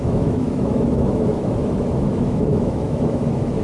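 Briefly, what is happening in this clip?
Long rolling rumble of thunder from a severe thunderstorm.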